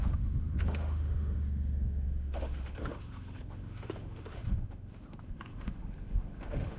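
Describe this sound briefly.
A hooked fish thrashing and splashing in shallow, weedy water as it is landed, with water sloshing around wading legs.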